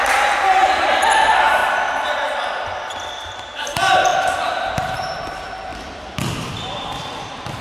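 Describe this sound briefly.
Indoor futsal play in an echoing sports hall: the ball being kicked and bouncing on the hard court floor, with players shouting.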